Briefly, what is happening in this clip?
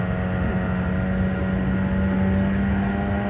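Motor and propeller of a radio-controlled scale model of the Raiden fighter, flying overhead with its pitch sliding as it manoeuvres.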